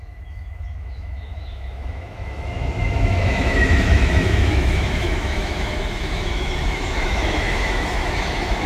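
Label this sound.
rumble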